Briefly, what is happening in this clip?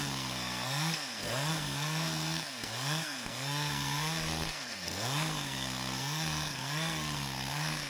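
Two-stroke chainsaw ripping lengthwise along a spruce log.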